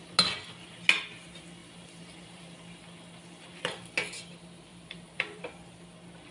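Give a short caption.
Chicken skin deep-frying in oil in a stainless steel pan with a steady sizzle, while a metal spoon scrapes and clinks against the pan as pieces are lifted out. A handful of sharp metal knocks stand out.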